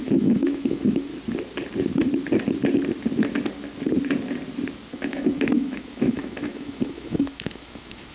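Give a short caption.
Metal school lockers being handled: latch handles lifted and rattled, making a run of irregular clicks and knocks.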